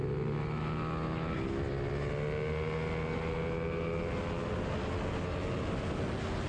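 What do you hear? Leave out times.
Ohvale 110M mini GP bike engine recorded onboard, revving up under acceleration and falling off again into corners several times.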